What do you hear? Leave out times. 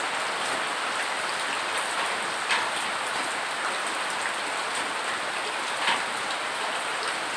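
Steady rain hissing.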